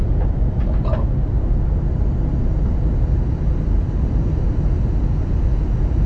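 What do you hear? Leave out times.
Steady cabin noise inside an Airbus A321 airliner descending to land: a loud, even, low rumble of airflow and engines. Three brief faint higher sounds rise over it.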